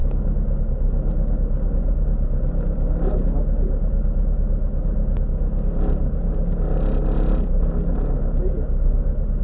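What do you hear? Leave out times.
Volvo 940 rally car's engine heard from inside the cabin: idling steadily.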